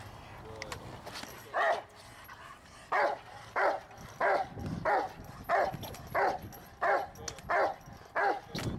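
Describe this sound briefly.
A Rottweiler barking at the protection helper.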